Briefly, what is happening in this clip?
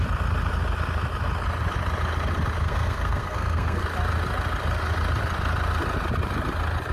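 Massey Ferguson 4235 tractor's four-cylinder diesel engine running steadily under load while it pulls a two-furrow reversible plough through the soil.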